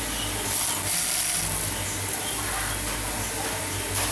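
Golden Wheel high-head industrial sewing machine humming steadily, with short runs of stitching about a second in and again near the end as hair wefts are sewn onto a wig cap.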